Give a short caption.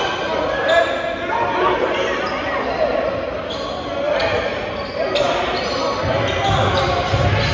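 Basketball being dribbled on a hardwood gym floor, with repeated bounces, under voices from players and spectators that echo in the large hall.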